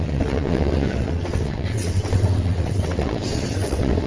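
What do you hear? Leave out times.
Double-stack intermodal well cars rolling past at speed: a steady heavy rumble with the clickety-clack of wheels over the rails.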